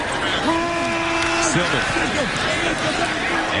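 Stadium crowd noise during a football play, with shouting voices rising out of it, one of them a long held shout about a second in.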